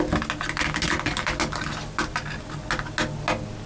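Irregular light clicks and taps of plastic neckband earphones and their cable being handled and lifted out of a cardboard box tray.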